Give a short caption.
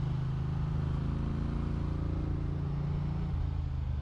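Ducati Monster's V-twin engine heard from on board while riding.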